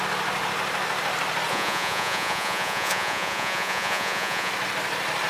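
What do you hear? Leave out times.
An engine idling steadily, with a constant low hum.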